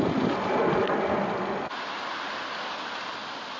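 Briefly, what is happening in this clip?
Gusty wind on the microphone outdoors, with a car going by on the road.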